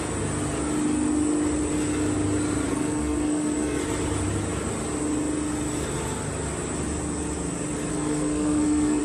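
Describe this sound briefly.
GM-3000 five-press cold-press oil machine running: its geared electric motors and screw presses give a steady mechanical drone with a held hum that swells and fades slightly, and a faint high whine above it.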